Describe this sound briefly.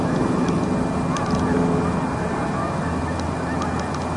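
A steady low hum, a few faint even tones like a distant motor, over quiet outdoor background noise.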